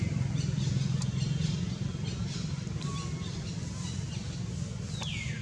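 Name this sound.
engine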